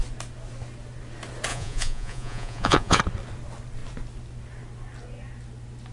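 Camera shutter clicking as portrait photos are taken. The loudest is a pair of sharp clicks about two and a half seconds in, with fainter ticks before and one more near the end, over a steady low hum.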